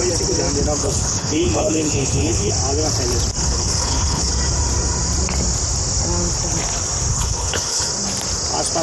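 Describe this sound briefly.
Steady high-pitched chorus of insects with a few sharp pops from a small wood campfire.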